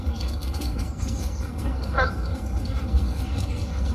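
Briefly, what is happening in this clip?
Wind rumbling on the microphone beside a lake.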